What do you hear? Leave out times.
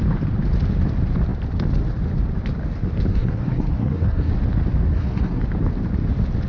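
Wind rumbling on an action camera's microphone while riding a mountain bike along a bumpy dirt trail, with scattered clicks and rattles from the bike.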